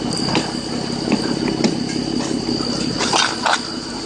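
A steady high-pitched insect drone, crickets or similar, with a few soft clicks and scuffs scattered through it, two of them close together near the end.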